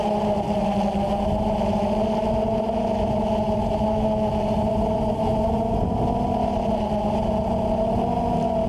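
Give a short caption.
DJI Phantom FC40 quadcopter's brushless motors and DJI 9450 propellers running with a steady whine, heard from the GoPro mounted on the aircraft, the pitch wavering slightly over a low rumble.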